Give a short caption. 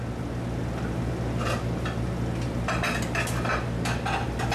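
A spoon and a ceramic plate clinking and tapping on a steel counter as food is plated, in scattered light knocks, some in quick runs. A steady low hum runs underneath.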